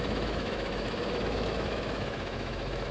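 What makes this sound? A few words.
truck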